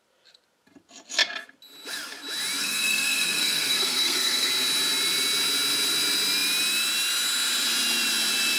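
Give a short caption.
Power drill turning a reamer through the newly installed valve guide bushing in a 5 hp Briggs & Stratton flathead block. A few clicks and taps as the tool is set in place.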